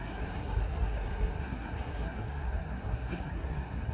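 ED4M electric multiple unit train running on the track: a steady hum and rumble that swells about a second in.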